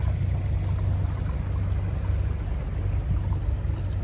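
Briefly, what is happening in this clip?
Pool water sloshing and lapping close to the microphone as a person wades through a swimming pool: a steady watery rush with a low rumble underneath.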